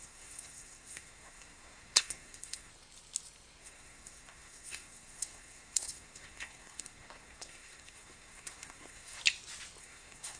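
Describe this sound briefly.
Close mouth sounds of someone eating rice and fish by hand: irregular wet chewing and sharp lip-smack clicks.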